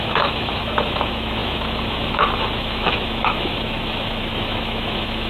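Scattered drops of falling rain and snow tapping, about five short sharp ticks over a faint steady hiss, the loudest about halfway through.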